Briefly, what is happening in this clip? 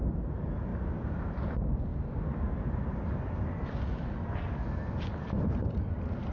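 Distant aerial fireworks going off, about eight sharp bangs spaced irregularly over a steady low rumble, with the rising and falling wail of a siren in the background.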